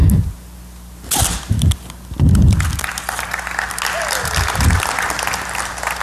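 A hand slams a paper bag flat onto a tabletop with a sharp crack about a second in, then a duller thump. After that, paper rustles and the audience applauds.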